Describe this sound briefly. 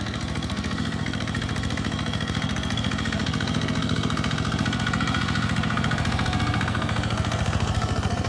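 Kubota two-wheel walking tractor's single-cylinder diesel engine running steadily under load as it drags a loaded trailer through deep mud.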